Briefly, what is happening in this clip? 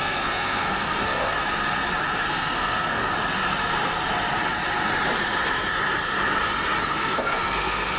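Steady, even hiss of steam from a standing steam tank engine, with no chuffing rhythm.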